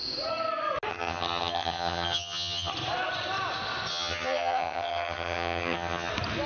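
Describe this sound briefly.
Live gym sound of a basketball game: a basketball bouncing on a wooden gym floor, with players' and onlookers' voices echoing in the hall.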